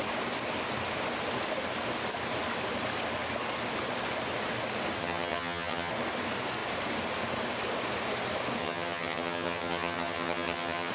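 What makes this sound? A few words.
stream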